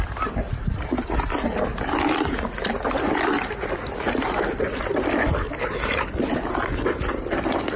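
Hippopotamus at close range with its mouth wide open, making wet, sloshing mouth noises that come and go irregularly.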